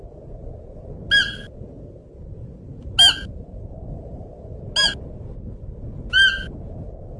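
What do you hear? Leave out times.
Siberian musk deer calling.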